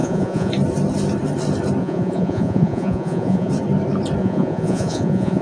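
Eating sounds: soft chewing and small mouth clicks scattered through, over a steady low hum.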